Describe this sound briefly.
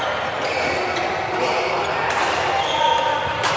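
Badminton rally.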